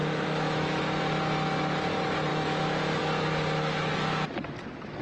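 ATV engine running at a steady speed with a constant pitch, cutting off suddenly about four seconds in.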